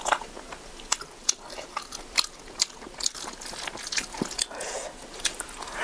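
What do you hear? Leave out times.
Close-miked ASMR eating: a person chewing mouthfuls of rice and curry eaten by hand, with many sharp, irregular wet mouth clicks. Rice is mixed and squeezed by fingers between bites.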